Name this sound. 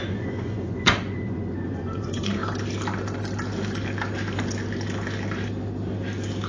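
pouring tea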